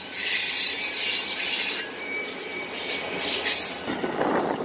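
Wheels of a passing RCPE diesel locomotive squealing and hissing on the rail, fading out about two seconds in as the trailing unit goes by. Near the end a louder, duller rush of noise takes over.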